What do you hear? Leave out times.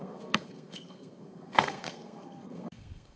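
Basketball dunk session on an outdoor hoop: sharp slams and clangs of the ball and hands hitting the rim and backboard, and the ball bouncing on the concrete court, repeated over several dunks. Stretches of steady rushing noise come in between the impacts.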